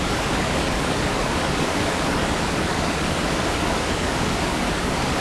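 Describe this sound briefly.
Mountain waterfall: a steady, even rush of falling water that does not change in level.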